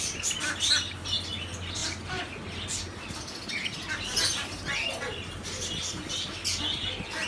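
Java sparrows in a cage giving many short, sharp chirping calls in quick succession. A low steady hum runs underneath.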